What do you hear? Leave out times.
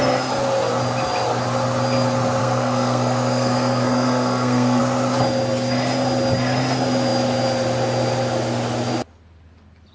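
A steady motor drone with a held high whine.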